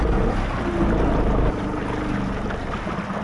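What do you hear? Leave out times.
Small boat's outboard motor running underway, with the hull moving through the water.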